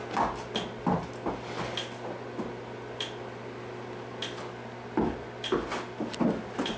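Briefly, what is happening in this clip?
Hooves of a newborn Friesian filly knocking on a hard floor.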